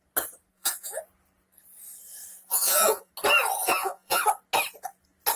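A woman coughing in a fit: two short coughs, a breath in, then a louder run of harsh repeated coughs from about two and a half seconds in.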